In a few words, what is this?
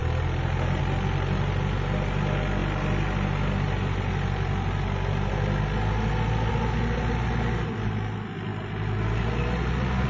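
tractor engine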